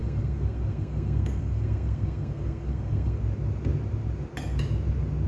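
Cutlery clinking against a dish a few times while eating: once about a second in, and a quick pair near the end, each with a short ring. A steady low hum runs underneath.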